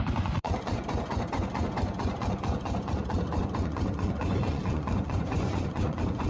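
Three-wheeled farm truck's engine running with a fast, even chugging of about ten knocks a second. After about a second it turns to a rougher, less regular engine noise as the truck is driven.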